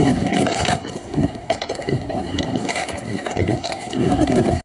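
Kayak hull and paddle pushing through thin creek ice: continuous crunching and scraping with many sharp cracks, loudest in the first second.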